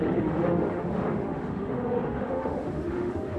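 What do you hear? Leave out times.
Aerobatic display jets flying past, a loud steady rush of jet engine noise.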